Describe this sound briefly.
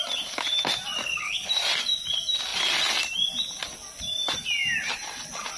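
Birds chirping over and over, over a steady high insect drone.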